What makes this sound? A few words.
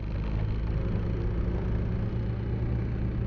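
RC airplane crash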